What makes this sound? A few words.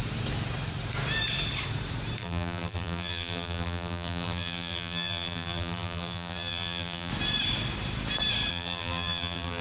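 animal calls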